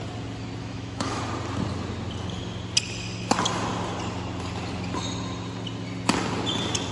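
Badminton rackets striking a shuttlecock in a fast rally, about five sharp hits spread unevenly, the loudest a little after three seconds and about six seconds in. A few short high squeaks come between the hits over a steady low hum.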